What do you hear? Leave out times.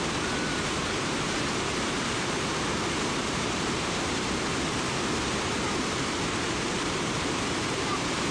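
The steady, loud rush of a large waterfall: the Caroní River pouring over the La Llovizna falls.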